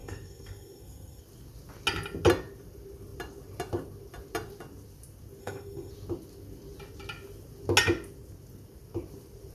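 Scattered light knocks and clinks of food and utensil against a ceramic baking dish as broccoli florets are moved about in it, with the loudest knocks about one and a half seconds in and again about seven and a half seconds in.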